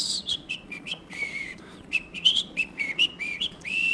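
A person whistling a tune in quick short notes, with one longer held note near the end.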